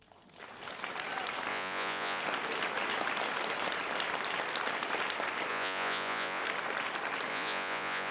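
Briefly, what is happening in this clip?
Audience applauding.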